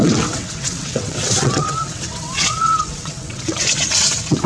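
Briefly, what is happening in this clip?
Baby macaque crying.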